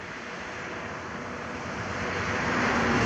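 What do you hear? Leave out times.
A road vehicle passing by.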